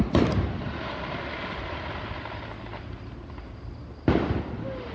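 Aerial firework shells bursting: two sharp booms in quick succession at the start and another about four seconds in, each trailing off in an echoing rumble.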